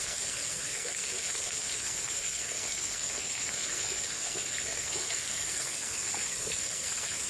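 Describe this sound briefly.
Water trickling and running steadily.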